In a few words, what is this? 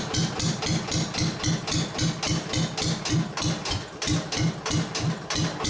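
tractor engine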